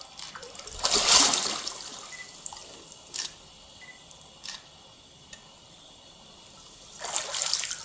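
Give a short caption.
Water sloshing and splashing around a person wading waist-deep.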